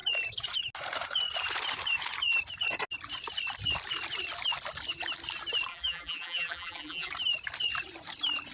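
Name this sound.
bird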